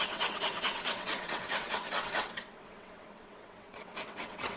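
Fresh garlic clove rasped across a small metal hand grater in quick strokes, about five a second. The grating pauses for over a second, then a shorter run of strokes follows near the end.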